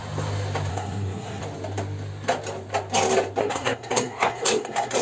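Tin snips cutting a corrugated zinc roofing sheet: a quick run of sharp metal snips, about three or four a second, starting about two and a half seconds in. A low steady hum fills the first two seconds.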